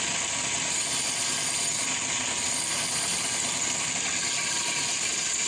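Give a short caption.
Hardinge DV-59 lathe running steadily while a twist drill bores into a spinning grade 5 titanium bar under flood coolant.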